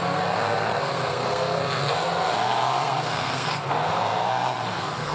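Demolition derby car engines revving hard. The pitch rises and falls in about four surges.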